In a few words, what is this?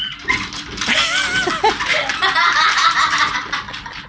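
dog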